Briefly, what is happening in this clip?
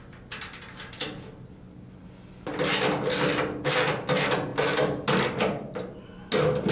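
Socket wrench ratcheting as it tightens mounting nuts on a sheet-metal hopper housing: several runs of rapid clicks with short pauses between.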